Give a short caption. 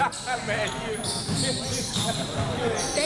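Basketball bouncing on a hardwood gym floor during play, repeated thuds echoing in the hall.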